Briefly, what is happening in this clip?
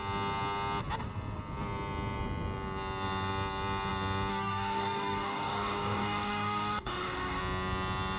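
Formula single-seater racing car's engine heard from the onboard camera, held at high revs at full throttle. The steady, high engine note drops in pitch at each upshift, several times.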